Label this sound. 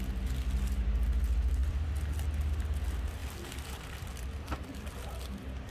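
traffic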